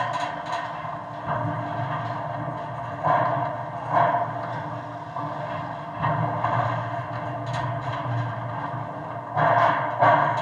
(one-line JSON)
{"title": "Gdańsk, Poland - Most / Bridge / kontaktowe /contact mics", "date": "2015-06-08 10:04:00", "description": "Most mikrofony kontaktowe, contact mics, rec. Rafał Kołacki", "latitude": "54.34", "longitude": "18.83", "timezone": "Europe/Warsaw"}